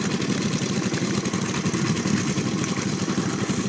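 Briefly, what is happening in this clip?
Low, steady drone of an engine running at a distance.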